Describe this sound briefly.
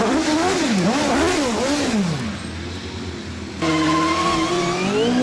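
Racing single-seater's engine blipped repeatedly.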